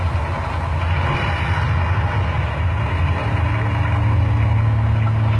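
Loud, deep rumble of the Mirage's artificial volcano show during an eruption, with a steady low hum building from about halfway through as the fire flares up again.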